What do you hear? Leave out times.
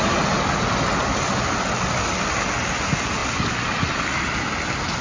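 Street traffic on a wet, slushy road.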